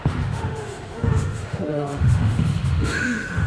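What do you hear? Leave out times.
A basketball bouncing again and again on an indoor court floor during a one-on-one game, with men talking over it.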